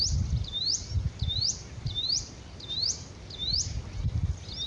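A bird calling over and over, a short high whistled note that rises quickly, about eight times, roughly one every two-thirds of a second. Low rumble on the microphone underneath.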